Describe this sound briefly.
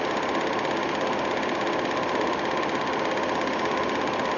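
Home-movie film projector running steadily, its film-advance mechanism giving a continuous even mechanical noise with a steady hum beneath.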